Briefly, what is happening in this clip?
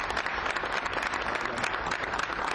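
A crowd clapping steadily, a dense patter of many hands.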